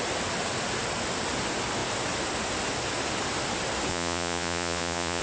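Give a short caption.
A waterfall pouring in a steady, unbroken rush of falling and splashing water.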